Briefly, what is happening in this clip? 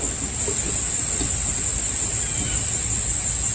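Steady high-pitched insect drone, with a few light clicks as small metal carburetor parts (throttle slide, spring and cable end) are handled and fitted together.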